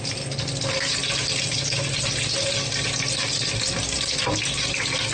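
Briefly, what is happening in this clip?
Whole spices frying in hot oil in a wok, sizzling as they are stirred with a wooden spatula.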